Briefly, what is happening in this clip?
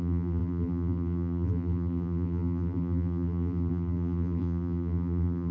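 Steady low roar inside the cabin of a Boeing 737-800 descending on approach: its CFM56-7B jet engines and the rush of air over the fuselage.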